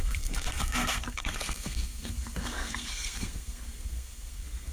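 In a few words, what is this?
kayak paddle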